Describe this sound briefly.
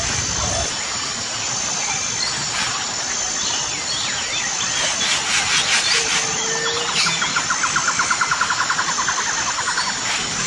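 Birds calling and chirping, with short trills, over a high thin insect trill that pulses on and off steadily.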